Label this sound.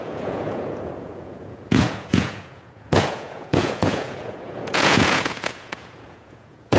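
firework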